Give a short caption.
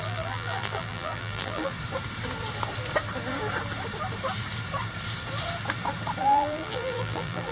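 A flock of backyard hens clucking and giving short soft calls as they forage.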